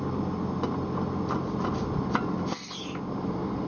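Refrigerant manifold gauge hose being unscrewed from the mini split's low-side service port: a few clicks, then a short sharp hiss of escaping refrigerant about three seconds in. Under it the Cooper&Hunter multi-zone system hums steadily as it runs.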